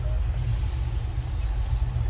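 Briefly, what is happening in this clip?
Forest ambience.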